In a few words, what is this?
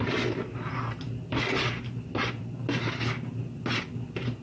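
spatula scraping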